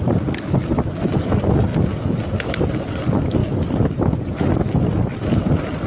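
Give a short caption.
Heavy wind buffeting on the microphone of a handlebar-mounted camera on a road bike moving at speed, a loud, constantly fluttering rumble.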